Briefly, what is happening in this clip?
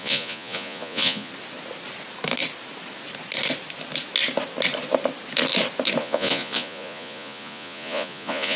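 Scissor tip scraping and clicking inside the plastic barrel of a mechanical pencil, clearing it out.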